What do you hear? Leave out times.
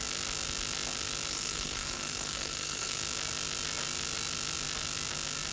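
Steady hiss with a low electrical hum, nothing else happening: recording noise.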